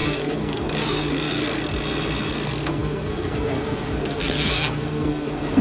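Multiplier fishing reel on a trolling rod being cranked, whirring for about three seconds and again briefly a second and a half later, as a hooked salmon is reeled in. A boat engine hums steadily underneath, and a short knock comes near the end.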